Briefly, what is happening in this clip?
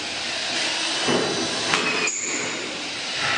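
Cordless autofeed screw gun running continuously while driving self-tapping screws one after another into two stacked steel drywall track profiles, fastening them together.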